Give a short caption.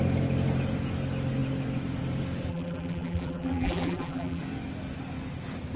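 A motor vehicle driving past.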